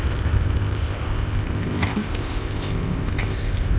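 Brompton folding bicycle rolling along a paved road: a steady low rumble of wind and tyres on the handlebar camera's microphone.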